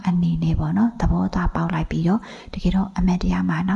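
Speech only: a woman talking steadily in Burmese, giving a Buddhist Dhamma talk, with short pauses between phrases.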